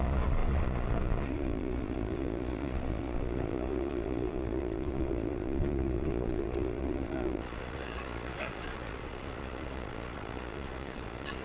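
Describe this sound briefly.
Typhoon-force wind gusting and buffeting the microphone.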